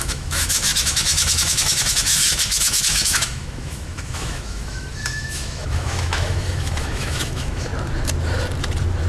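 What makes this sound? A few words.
sandpaper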